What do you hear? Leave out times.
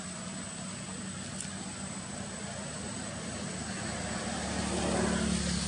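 Motor vehicles passing by.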